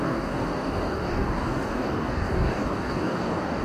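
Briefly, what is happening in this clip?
Outdoor ambience dominated by wind on the microphone: a steady rushing noise with irregular low rumbling gusts.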